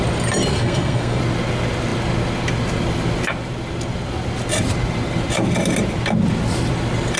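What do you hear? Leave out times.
A 1974 Ford F100's rear drum brake being taken apart by hand: brake spring pliers and the steel shoes, return springs and hardware give irregular metal clicks and clinks as the shoes come off the backing plate.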